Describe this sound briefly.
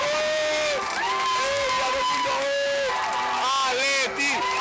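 A dense crowd shouting and cheering close by, with many voices overlapping and some held, drawn-out shouts. It is loud and unbroken throughout.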